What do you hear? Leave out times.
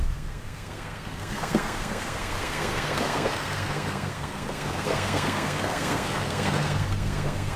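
Wind buffeting the microphone over surf.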